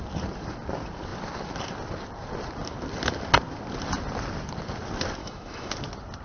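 Dry leaves, twigs and brush crackling and snapping underfoot and under hand on a leaf-covered slope, with a run of sharp snaps, the loudest about three seconds in.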